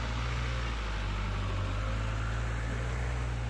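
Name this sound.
motorcycle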